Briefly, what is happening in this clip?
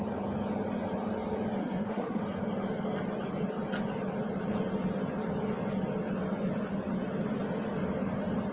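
Steady machine hum, with a few faint metallic clicks as metal slide clips are set into a cytocentrifuge rotor.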